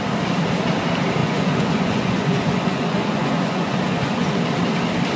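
Steady background room noise of a large hall: an even low rumble with no distinct events.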